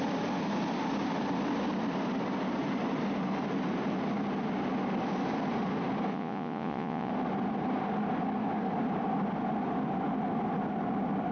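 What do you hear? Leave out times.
Athens Metro train leaving the station into the tunnel.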